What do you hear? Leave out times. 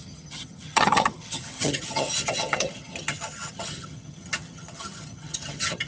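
Small metal clicks and scraping as a gas furnace's flame sensor is unscrewed and slid out of its mounting bracket.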